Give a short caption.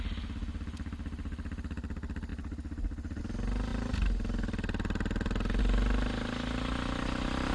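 Suzuki DR650's single-cylinder four-stroke engine pulling away.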